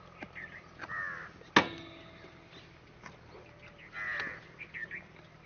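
Crows cawing: several short, harsh calls a second or more apart. One sharp knock about one and a half seconds in is the loudest sound.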